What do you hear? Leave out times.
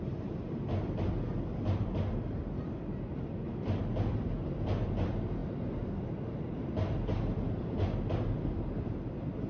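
An EF81 electric locomotive passes at speed, hauling a towed 651 series express train. There is a steady rumble, and the wheels clack over the rail joints again and again as the cars go by.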